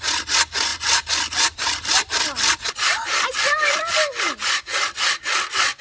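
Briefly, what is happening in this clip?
Hand buck saw.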